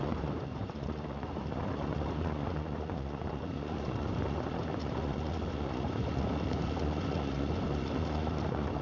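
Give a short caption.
Motorcycle engine running at a steady road speed, with heavy wind rush on the microphone.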